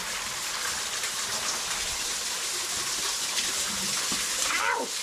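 Underground waterfall rushing and splashing over rock right at the microphone, a steady rush of falling water.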